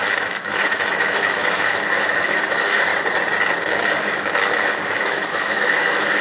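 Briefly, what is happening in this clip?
Short-circuit fault on an overhead power line arcing continuously at a utility pole.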